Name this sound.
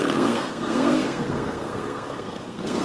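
dirt bike engine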